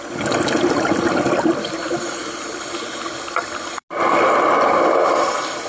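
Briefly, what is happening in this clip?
Scuba diver's breathing heard underwater.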